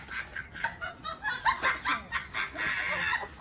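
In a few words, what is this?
vocal sounds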